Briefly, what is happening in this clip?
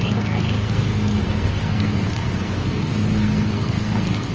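Heated water from a solar pool heater's outlet pouring steadily into the pool, with a steady low hum underneath.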